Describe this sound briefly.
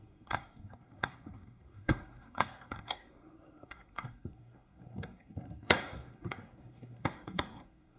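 Small Phillips screwdriver working the bottom-cover screws of a Lenovo ThinkPad X1 Carbon Gen 6: light, irregular clicks and scratches of the metal tip on the screws and the laptop's base, some sharper than others.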